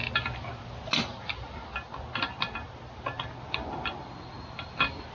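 Small metal fittings clicking and clinking as they are handled, irregular light taps with one sharper click about half a second in.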